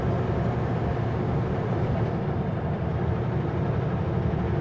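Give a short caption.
Steady drone of engine and road noise from a vehicle under way, holding an even pace throughout.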